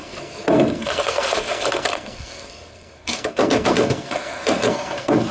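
Typewriter carrying case being handled and shut: a sharp knock about half a second in, then a run of small clicks and rattles from about halfway, and another sharp click near the end as the lid closes.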